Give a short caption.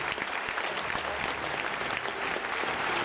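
Large stadium crowd applauding, dense steady clapping that goes on without a break.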